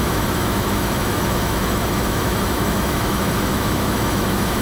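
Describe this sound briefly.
Cirrus SR20's single piston engine and propeller droning steadily in flight, a constant low hum over a wash of airflow noise during the descent.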